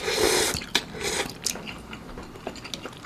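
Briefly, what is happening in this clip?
Close-up wet chewing and mouth sounds of people eating curry instant noodles, a steady run of small wet clicks with several louder wet mouth noises.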